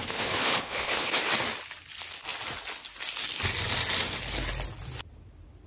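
Plastic packaging crinkling and crumpling as a black plastic mailer bag and a clear plastic bag are unwrapped by hand; it stops suddenly about four and a half seconds in.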